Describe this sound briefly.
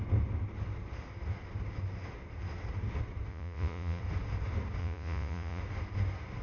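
Wind rumbling on a motorcycle-mounted camera's microphone at highway speed, over the steady drone of the motorcycle and its tyres on the road.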